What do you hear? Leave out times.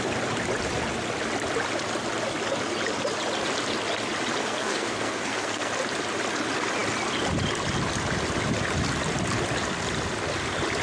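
Steady water noise as river water laps and runs around a small boat.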